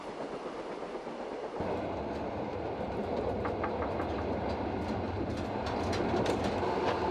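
Railway carriages of a moving passenger train rolling along the track: a steady rumble with wheel clatter. It gets louder about one and a half seconds in and keeps building slowly.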